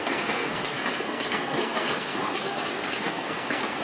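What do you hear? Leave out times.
Stainless-steel passenger cars of VIA Rail's Canadian rolling past, a steady rumble with wheels clattering over the rails.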